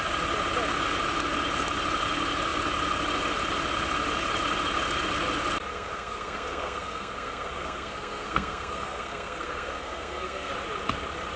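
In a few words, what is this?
fire engine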